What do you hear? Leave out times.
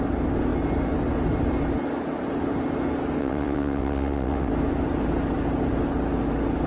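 Bombardier Challenger 350 business jet's twin turbofan engines: a steady, moderate engine hum with a held tone.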